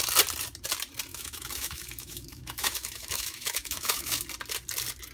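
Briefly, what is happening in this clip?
Clear plastic film crinkling and tearing as it is peeled off a new speedcube: a dense run of crackles.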